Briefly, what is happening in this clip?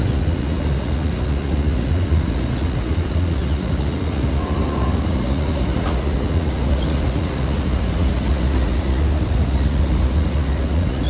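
Container freight train rolling past, a steady low rumble of the wagons on the rails.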